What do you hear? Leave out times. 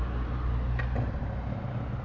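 Skateboard wheels rolling over rough pavement.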